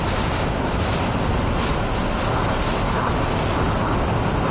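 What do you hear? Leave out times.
Hurricane Katrina's hurricane-force wind and driving rain, with heavy wind buffeting on the microphone.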